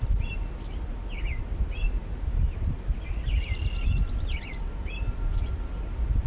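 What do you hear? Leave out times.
Small birds chirping and calling outdoors: many short, quick notes, mostly falling in pitch, scattered throughout, with a few thin whistled notes. Low, uneven rumbles of wind buffet the microphone underneath.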